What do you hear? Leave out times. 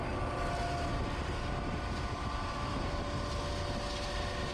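2022 Massey Ferguson 5S 145's 4.4-litre four-cylinder diesel engine running steadily.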